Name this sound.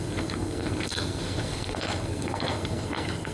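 chewing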